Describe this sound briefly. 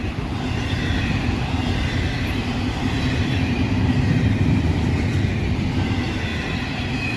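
Florida East Coast Railway intermodal freight cars rolling past at close range: a steady, loud rumble of steel wheels on rail with rhythmic clickety-clack over the rail joints, and a faint, thin wheel squeal coming and going.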